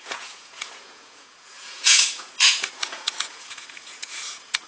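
A crossbow shot: the string releasing with a sharp crack, then about half a second later a second sharp crack as the bolt strikes the target, followed by light clicks.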